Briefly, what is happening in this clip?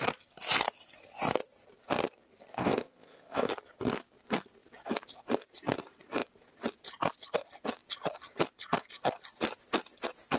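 Close-miked crunching of freezer frost being bitten and chewed.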